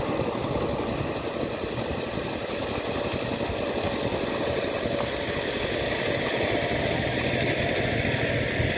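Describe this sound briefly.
A small engine running steadily.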